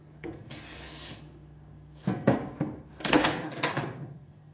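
Steel hand plane taking a fine finishing stroke along the edge of a board, a short shaving hiss about half a second in, followed by sharp wooden knocks and a louder clatter of wood and the plane against the bench near the end.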